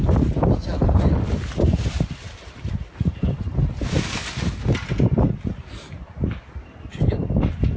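Wind rumbling on the microphone under indistinct voices, with a brief burst of hiss about four seconds in.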